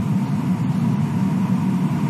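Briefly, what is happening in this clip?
Steady low rumble of background noise.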